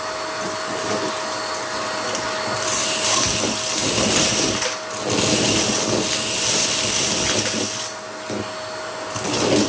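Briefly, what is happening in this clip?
Vacuum cleaner running.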